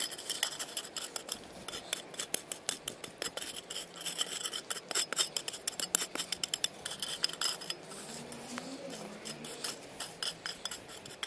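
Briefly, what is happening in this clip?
Homemade metal garden-tool blades cut from an old frying pan scraping and chopping through dry, stony soil.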